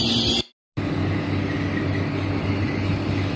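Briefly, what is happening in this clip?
Electric TER multiple units running into a station. First a Régiolis draws nearer, growing louder, its motor whine falling in pitch as it slows. After a sudden break, a double-deck Regio 2N runs in close by.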